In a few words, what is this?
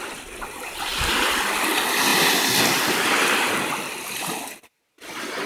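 lake waves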